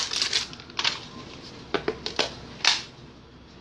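A thin plastic whipped-topping tub crinkling and crackling as it is squeezed and worked in the hands: a quick cluster of sharp crackles, then single crackles spaced through the next few seconds.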